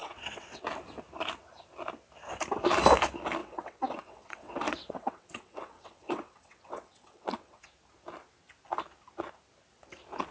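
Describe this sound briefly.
Close-up chewing and crunching of a mouthful of raw vegetables and papaya salad, many short crunches in an uneven run.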